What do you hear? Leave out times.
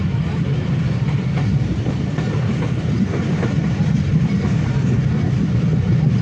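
Passenger coach running along the track, heard at its open window: a steady rumble of wheels on rails, with a few faint clicks.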